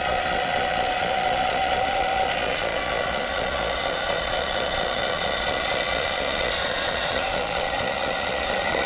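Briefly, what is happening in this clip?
Sound unit of a 1/14-scale metal hydraulic RC bulldozer playing a simulated diesel engine, idling steadily.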